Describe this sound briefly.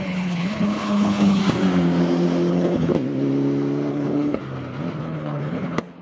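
Mitsubishi Lancer Evolution's turbocharged four-cylinder engine driven hard, its pitch climbing and dropping again and again through gear changes and lifts for the bends.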